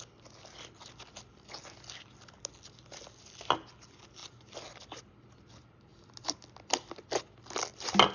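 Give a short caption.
Glossy slime being squeezed, stretched and poked by fingers, giving irregular wet clicks and pops, busiest in several short flurries.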